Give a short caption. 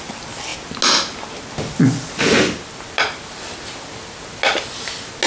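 A spoon knocking and scraping against a bowl as thick whipped cream is emptied into a cake tin.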